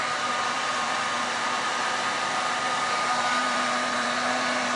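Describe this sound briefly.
Parkside electric heat gun running steadily, blowing hot air to shrink a heat-shrink boot over a crimped N connector on LMR400 coax.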